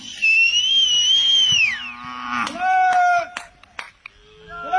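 A herder's loud, long whistle calling his cows, holding high and then sliding down at the end, followed by two shorter high-pitched calls.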